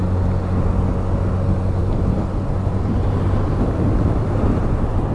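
Honda CB1000R's inline-four engine running at a steady cruise through its stock exhaust, heard from on the bike, a low even drone with no change in revs.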